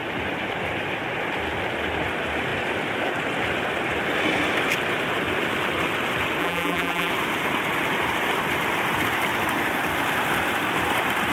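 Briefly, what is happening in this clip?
Steady, even rushing noise of outdoor ambience with no distinct events.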